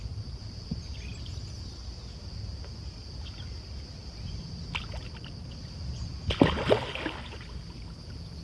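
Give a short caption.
A big tamba, a pacu-type pond fish, breaking the surface to gulp a floating bread roll.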